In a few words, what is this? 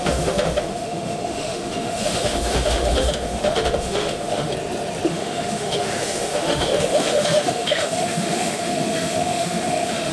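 wok frying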